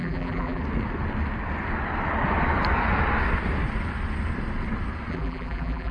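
Wind rumbling on the microphone of a camera on a moving bicycle, with a car passing alongside about two and a half seconds in: its tyre hiss on the wet road swells and fades.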